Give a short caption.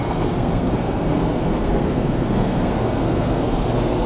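Hong Kong light rail vehicle closing its doors and pulling away from a stop, over a steady low rumble.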